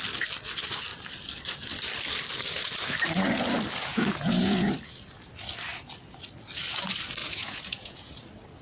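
A big dog and a small puppy play-fighting: short, low, wavering growls a few times in the first half, over scuffling and rustling in dry leaves. It goes quiet near the end.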